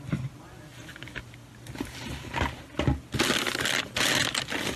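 Plastic snack bags crinkling as they are picked up and handled. A few light knocks and rustles come first, and the crinkling is loudest in the last second and a half.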